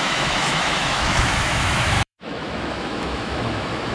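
Shallow mountain stream at the head of the Natisone river, rushing over stones in a steady wash of water noise. About two seconds in the sound cuts out for an instant, then the flow resumes a little softer and duller.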